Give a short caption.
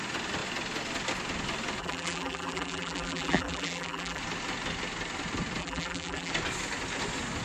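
Forklift engine running steadily as the forklift drives.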